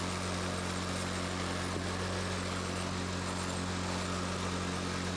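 ATV engine idling steadily just after a jump-start, having not run for about two months. The owner takes the engine to be sound and the starting trouble to lie in the electrical system.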